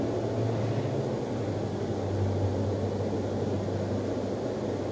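Freight train's covered hopper cars rolling past: a steady rumble of steel wheels on the rails, with a low steady hum beneath.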